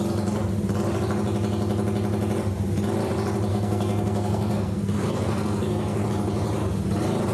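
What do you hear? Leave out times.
Motorcycle engine running loud and steady, its throttle blipped now and then.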